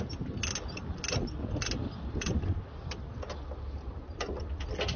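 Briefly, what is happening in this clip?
A ratchet chain binder being cranked to tighten a load-securing chain.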